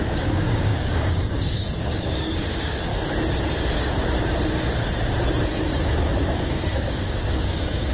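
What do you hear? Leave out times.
Double-stack intermodal freight train's well cars rolling past close by: a steady, loud rumble of steel wheels on rail.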